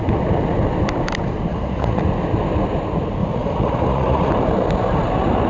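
First Capital Connect Class 365 electric multiple unit passing close by: a steady, loud rumble and rush of wheels on rail, with a few sharp clicks about half a second in.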